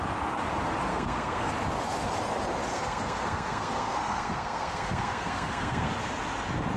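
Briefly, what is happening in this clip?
City road traffic: cars and buses passing on a wide multi-lane road, a steady rush of tyre and engine noise.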